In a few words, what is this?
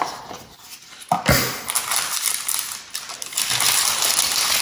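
tissue paper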